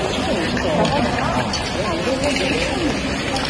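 Many people talking at once, indistinct overlapping chatter echoing in a large indoor ice arena.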